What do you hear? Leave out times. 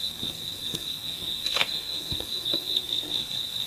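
A cricket trilling without pause, one continuous high-pitched tone. A few light clicks and knocks sound over it.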